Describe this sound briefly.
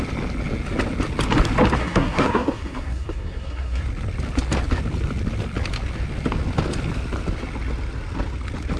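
Mountain bike riding fast down a dirt trail: a steady rolling rumble from the tyres over dirt and roots, with frequent clatters and clicks from the bike.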